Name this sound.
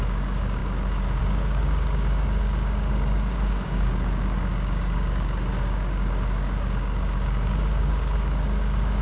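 diesel engine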